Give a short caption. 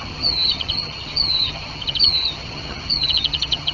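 A songbird calling.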